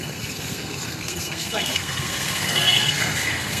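A motor vehicle's engine running steadily, with scattered voices of people talking from about two seconds in and a brief high double beep near the end.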